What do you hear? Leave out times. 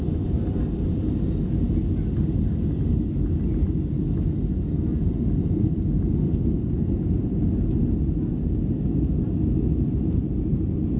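Jet airliner's engines and rolling rumble heard from inside the passenger cabin during the takeoff run: a loud, steady, deep rumble.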